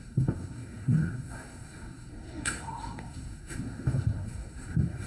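A few soft low thumps, a sharp click about two and a half seconds in, and a brief faint beep just after it.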